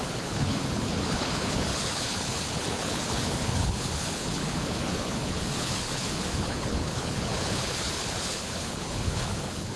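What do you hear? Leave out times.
Heavy ocean surf crashing into a rocky inlet and water pouring back off the rock ledges: a continuous loud rush that swells with each incoming wave, broken by several short low thumps.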